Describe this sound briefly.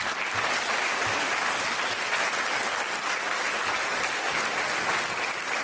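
Audience applauding steadily: a dense wash of many hands clapping.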